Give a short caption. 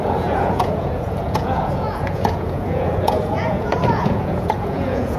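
Scattered sharp clacks of blitz chess play, with pieces set down on boards and the buttons of mechanical chess clocks pressed, about eight in all at irregular intervals. Under them runs a low murmur of voices.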